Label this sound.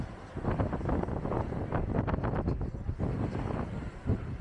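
wind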